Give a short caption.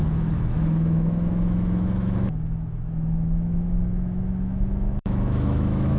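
Ford Mustang engine heard from inside the cabin while driving. Its pitch climbs under acceleration and drops back at gear changes a few times, with steadier cruising in between.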